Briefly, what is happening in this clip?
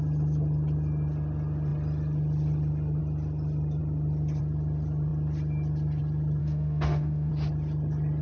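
Single-deck bus SE82 heard from inside the passenger cabin while under way.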